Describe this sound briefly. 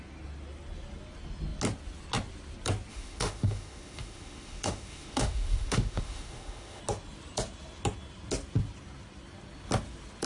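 Thick slime being squeezed and poked by fingers.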